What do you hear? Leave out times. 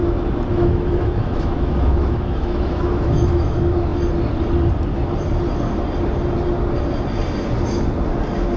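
Low-floor light-rail tram running along the track: a steady rolling rumble.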